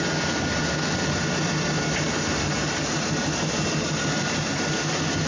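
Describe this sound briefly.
Animal-feed extruder running: a steady, loud hiss of venting steam over the machine's running hum.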